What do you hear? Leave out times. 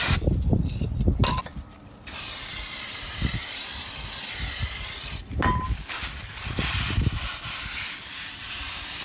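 A ratchet wrench clicking in repeated strokes as it turns the small screw holding a brake disc.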